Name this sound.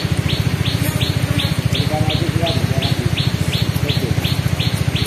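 bird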